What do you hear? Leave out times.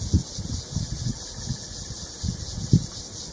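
Steady high-pitched drone of insects calling in the dry grass, with scattered low thumps.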